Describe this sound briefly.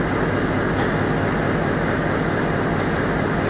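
A corrugated-box flexo folder gluer line with an inline palletizer running, giving a steady mechanical clatter with a fast, even rattle. Short hissing bursts come now and then.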